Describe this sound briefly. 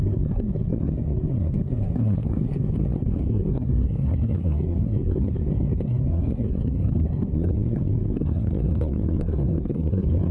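Loud, steady wind buffeting the microphone in the open cockpit of a Mazda MX-5 roadster driven at speed, with the car's engine and road noise beneath it.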